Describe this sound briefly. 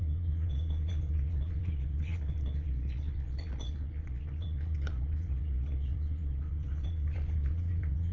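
A cat crunching dry kibble.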